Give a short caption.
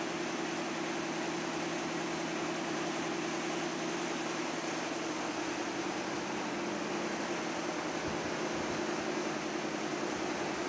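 Richpeace 166 multi-needle quilting and embroidery machine running steadily, loud, with a constant hum under its stitching noise.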